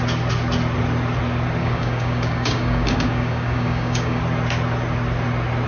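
Steady low hum with a few faint clicks and taps of tools being handled on a workbench.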